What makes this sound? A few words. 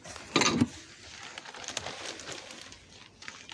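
ceramic dish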